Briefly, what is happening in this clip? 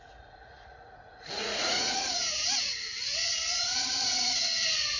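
Small FPV quadcopter's brushless motors and propellers.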